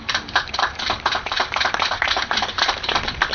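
Audience applauding: a round of distinct, irregular claps from a small crowd.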